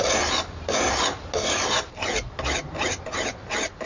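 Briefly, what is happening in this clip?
Sandpaper rubbing by hand on a laminated wooden knife handle, a steady scratchy rubbing.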